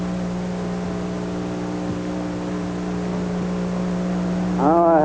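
Steady electrical mains hum on old broadcast audio, a low even drone with fainter higher tones above it; a man's voice begins speaking near the end.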